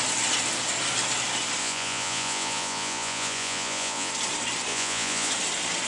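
1953 American Flyer Silver Rocket S-gauge freight train running steadily around the track: the twin-motor Alco diesel unit's motors and the wheels on the rails make a continuous mechanical running noise, with a low hum that drops away about two and a half seconds in.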